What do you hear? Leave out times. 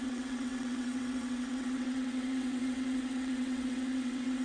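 A steady, even hum with a faint hiss beneath it, unchanging throughout.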